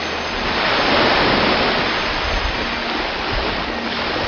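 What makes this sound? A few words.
ocean waves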